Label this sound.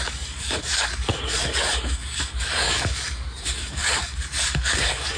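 trading cards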